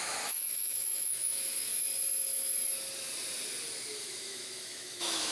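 Shaper Origin handheld CNC router finishing an inside cut in wood. The broad cutting noise drops away about half a second in, leaving a high spindle whine, and then the motor winds down with a slowly falling pitch.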